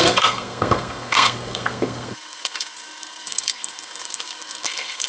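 Small screwdriver turning machine screws into a 3D-printed plastic blaster shell: scattered small clicks and ticks of the driver and plastic parts, with a run of quick faint ticks in the second half.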